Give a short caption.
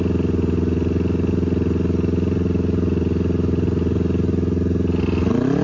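Custom Kawasaki Ninja 250 cafe racer's parallel-twin engine idling with a steady exhaust note.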